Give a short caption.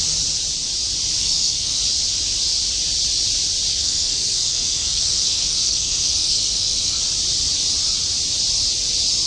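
A chorus of many cicadas buzzing together in one dense, unbroken, high-pitched drone.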